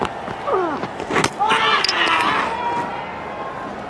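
Cricketers' voices shouting out on the field, two high calls about a second apart, the second held for about a second, with a few sharp clicks before them.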